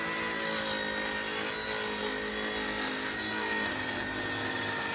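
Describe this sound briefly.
Circular saw cutting through a wooden board, its motor running steadily under load.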